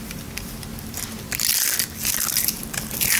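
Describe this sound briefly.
Dry, hard soap curls being crushed in the hands and raked through with the fingers: crisp, irregular crunching and crackling that comes in clusters, with a few louder bursts.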